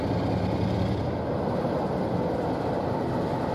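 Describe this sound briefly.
Diesel-hauled train running past: a steady rumble of locomotive and wagons on the rails.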